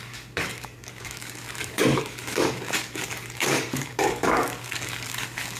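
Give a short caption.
Clear plastic packaging bag crinkling and rustling in irregular bursts as it is pulled open and stripped off a boxed camera.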